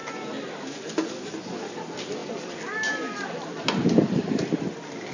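Spectators' voices and chatter, low at first and louder from about three and a half seconds in, while the drum and bugle corps stands silent in formation.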